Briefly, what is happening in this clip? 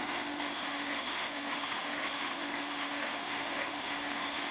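Steady whir of an electric motor driving a spinning grinding wheel, with scraping and grinding as young coconut husk is shaved down. The sound shifts slightly a few times but never stops.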